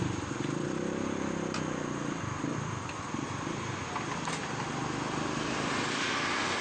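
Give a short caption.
Jet airliner engines running across an airfield: a broad steady roar that swells and fades in long waves.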